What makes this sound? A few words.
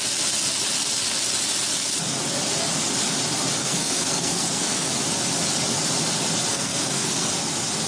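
frying fish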